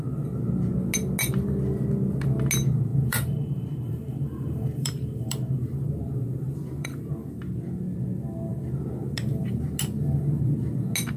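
A spoon clinking against a tall drinking glass about ten times at irregular intervals as ice cream is scooped into it, over a low steady hum.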